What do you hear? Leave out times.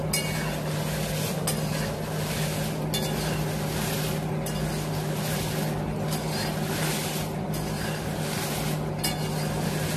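Dried red chillies roasting in a little oil in a large metal kadhai, stirred and tossed with flat spatulas.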